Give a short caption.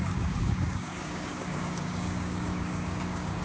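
A fishing boat's engine running with a steady hum.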